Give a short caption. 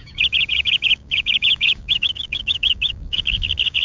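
Songbirds singing.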